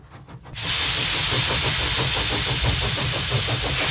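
Steam hissing, starting suddenly just under a second in and then running steadily, with a faint fast ripple underneath.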